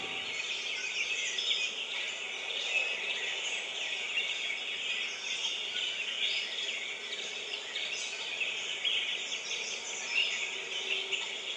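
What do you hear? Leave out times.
Nature ambience: a dense chorus of bird chirps and calls over a steady hiss.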